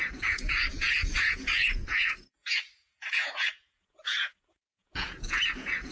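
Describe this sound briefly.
Macaque calls.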